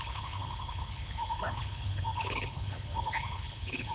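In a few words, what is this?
bird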